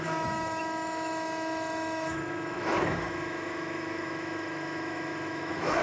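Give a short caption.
ACCURL CNC press brake running with a steady machine hum made of several fixed tones.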